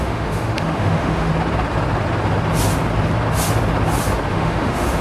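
Steady background noise with a faint low hum and a few short hissy puffs, no speech.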